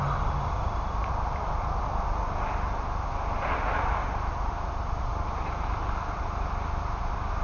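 Steady outdoor background noise, with a soft rustling scrape of a rake dragging dry leaves about three seconds in.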